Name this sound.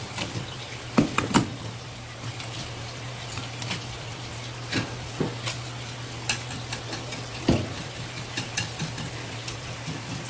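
fish preparation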